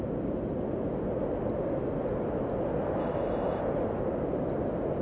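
Steady low outdoor rumble, even and without tones, such as wind buffeting the microphone or distant road traffic.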